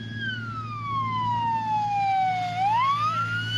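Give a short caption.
Coast guard patrol boat's siren wailing over and over, each cycle a quick rise, a short hold at the top.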